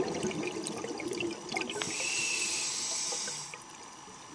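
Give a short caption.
Scuba diver breathing through a regulator underwater.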